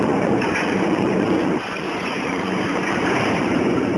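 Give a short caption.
Automated bitumen membrane roll palletizing line running: a steady mix of conveyor and drive-motor noise with a low hum.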